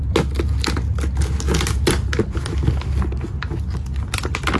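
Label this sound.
plastic bag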